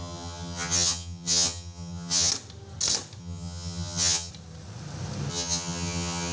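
Impact wrench hammering a nut on the clutch side of a Kawasaki Rouser 180 engine, fired in five short bursts over about three seconds.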